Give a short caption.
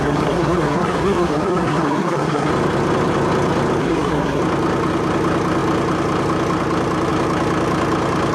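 Inboard multi-cylinder marine diesel engine with an in-line injection pump running steadily at idle, heard close up in the engine room.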